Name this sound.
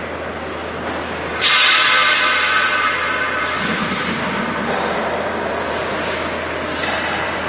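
ice rink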